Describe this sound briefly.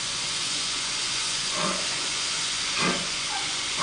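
Stroudley LB&SCR 'Terrier' 0-6-0 tank locomotive Fenchurch, in A1 Class form.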